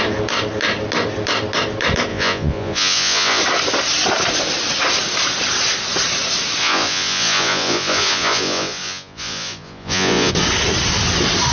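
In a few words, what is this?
hammer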